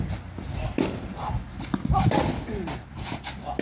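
Tennis balls struck by racquets in a baseline rally: three sharp hits about a second and a half apart, the loudest in the middle.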